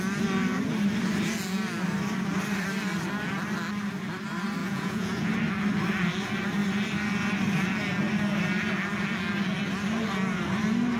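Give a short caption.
A pack of motocross dirt bikes racing around the track, their engines buzzing and revving together in a steady, wavering chorus.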